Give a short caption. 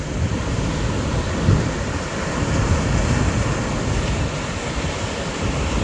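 Wind buffeting the microphone over the hiss of waves washing onto rocks.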